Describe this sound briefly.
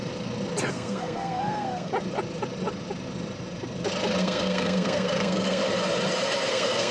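Pickup truck's engine idling steadily.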